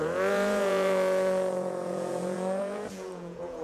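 Toyota Celica GT-Four ST205's turbocharged 3S-GTE four-cylinder through a decatted Blitz Nür-Spec 3-inch exhaust, accelerating hard from a standstill. The engine pitch climbs quickly, holds high, then drops at an upshift about three seconds in, getting quieter as the car pulls away.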